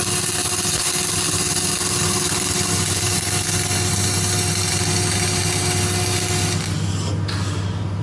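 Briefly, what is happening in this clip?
Flux-core arc welding.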